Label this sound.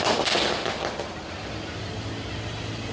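firecracker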